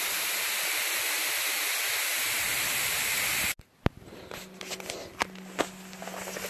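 Steady hiss of steam from two carpet seaming irons pressing through a cloth onto a carpet seam. It cuts off abruptly about three and a half seconds in, leaving a few faint clicks and knocks over a low hum.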